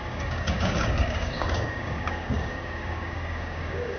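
A garbage truck engine idles with a steady low rumble while a full steel front-load dumpster is rolled on its casters, giving a run of knocks and rattles about one to two and a half seconds in.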